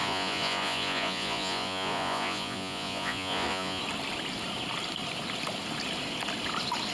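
Small waves lapping and trickling at the water's edge: a quiet, steady wash with scattered light ticks and splashes.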